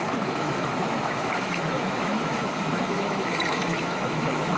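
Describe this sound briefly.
Shallow river water flowing and rippling steadily over rocks and stones.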